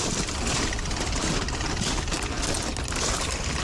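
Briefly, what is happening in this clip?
Mountain bike ridden over rough ground strewn with rocks and dry shrubs: tyres crunching, with many small cracks and clatters over a steady low rumble.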